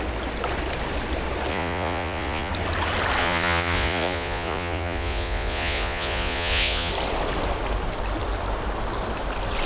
Bd Stephanopoli de Comene, Ajaccio, France - les Sanguinaires Ajaccio
wave and water sound
Captation ZOOM H6